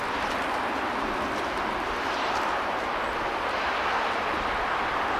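Three-cylinder A1 Pacific steam locomotive 60163 Tornado working hard uphill, its exhaust heard from afar as a steady roar with no distinct beats.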